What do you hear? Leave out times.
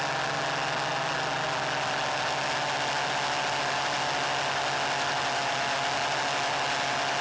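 Homemade reed-valve pulse jet engine running continuously: a loud, steady buzzing drone.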